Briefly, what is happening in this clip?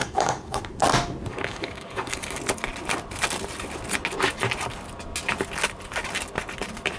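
Clear plastic shrink wrap being slit with a craft knife and torn and peeled off a cardboard kit box, crinkling and crackling irregularly.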